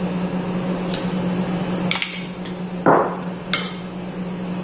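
A metal spoon stirring dry flour, sugar and spices in a glass plate, scraping and clinking against the glass with a handful of sharp clinks, the loudest about three seconds in. A steady low hum runs underneath.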